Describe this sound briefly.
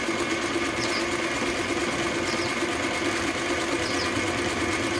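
Singer 319W zigzag sewing machine running steadily, sewing a zigzag stitch, with an even fast rhythm over a constant hum.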